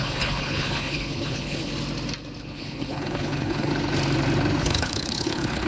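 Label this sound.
backhoe loader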